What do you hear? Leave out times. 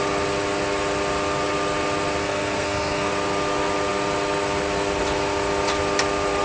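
Simulated jet engine sound in a Boeing 737 Classic full flight simulator: a steady whine with several held tones over a low rumble.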